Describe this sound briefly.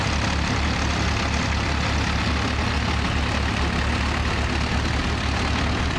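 David Brown tractor engine running steadily under load while working the soil.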